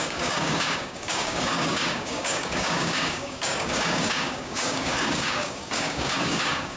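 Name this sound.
stationary engine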